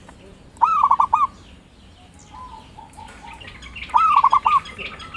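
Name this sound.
dove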